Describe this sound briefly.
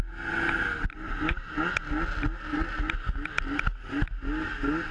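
600-class racing snowmobile engine running at low revs, its note wavering up and down as the sled is ridden slowly over sand, with frequent sharp knocks and rattles.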